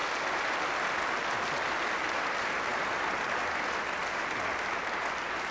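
Audience applauding, easing slightly near the end.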